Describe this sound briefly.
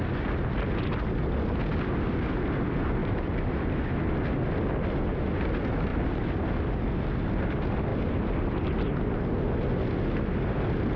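Strong wind buffeting an action camera's microphone on a Hobie 16 catamaran under sail: a loud, steady rumbling rush.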